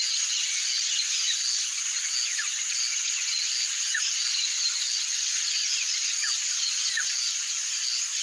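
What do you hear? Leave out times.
Insect chorus.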